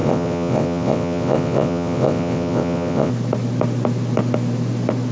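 Stylus tip tapping and clicking on an iPad's glass screen during handwriting: small irregular clicks, two or three a second, over a steady low electrical hum.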